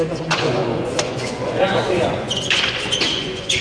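A hard pelota ball being struck by hand and cracking against the frontón wall and court during a rally: several sharp smacks about a second apart, over a murmur of voices.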